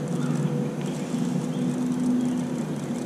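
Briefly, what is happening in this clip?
Radio-controlled Bigfoot monster truck driving down a wood-chip pile and across gravel.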